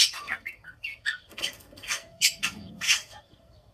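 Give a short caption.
Budgerigars chattering in a cage.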